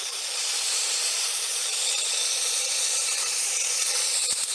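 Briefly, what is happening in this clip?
Spray paint hissing steadily as it is sprayed onto the lantern's metal parts, the hiss shifting a little in tone as the spray sweeps across them.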